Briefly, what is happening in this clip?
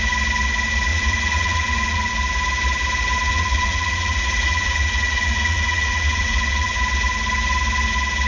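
Sikorsky HH-60 Pave Hawk helicopter in flight, heard from inside its cabin: a steady high whine over a low, rapid rotor throb.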